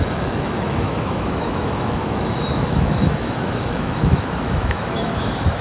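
Steady city ambience heard from high above the street in the rain: an even wash of rain and distant traffic, with uneven low gusts of wind buffeting the microphone.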